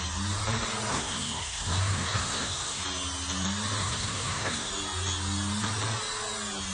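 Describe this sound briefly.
Corded angle grinder fitted with a sanding pad, running steadily while sanding a wooden panel. The motor's whine repeatedly dips and recovers in pitch.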